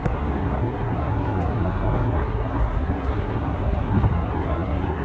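Distant, steady low rumble of a British Airways Airbus A380 jet airliner flying high overhead, from its four Rolls-Royce Trent 900 engines.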